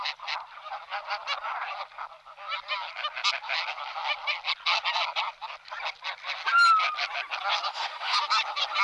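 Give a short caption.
A large flock of wild geese calling continuously: a dense chorus of many overlapping honks and yelps.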